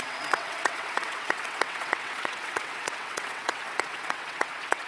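Crowd applauding, with sharp, louder claps about three a second from one person clapping close to the podium microphone.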